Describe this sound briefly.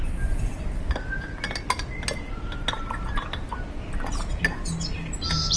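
Birds calling.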